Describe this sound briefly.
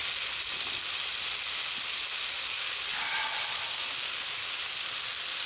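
Sirloin steak, mushrooms and cherry tomatoes sizzling steadily in a frying pan.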